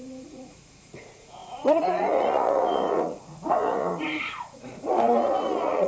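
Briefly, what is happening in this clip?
Playful growling and roaring vocal sounds during rough play on the floor.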